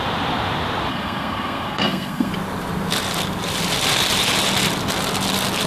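A single sharp knock about two seconds in, then a plastic bread bag crinkling as hands handle it, over a faint steady low hum.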